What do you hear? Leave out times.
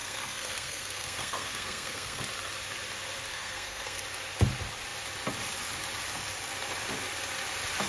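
Diced chicken breast sizzling in a frying pan.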